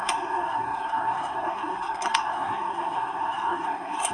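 Three light metal clicks, about two seconds apart, as a Jacobs chuck mounted on a watchmaker's lathe headstock is handled. A steady high-pitched hum runs underneath.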